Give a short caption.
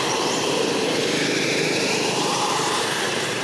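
Distant engine drone, slowly fading, with a few faint high chirps over it.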